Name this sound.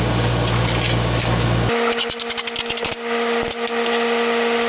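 adhesive tape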